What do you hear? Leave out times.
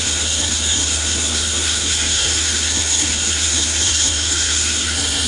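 Oscillating dual-action polisher running steadily, its microfiber cutting disc working compound over a plastic headlight lens. A steady motor hum and whine with no change in speed.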